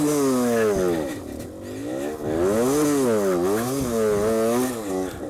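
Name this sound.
motorcycle engine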